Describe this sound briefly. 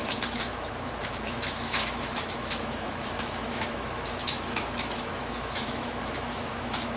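Crinkly wrapper of a baseball card pack being torn open by hand.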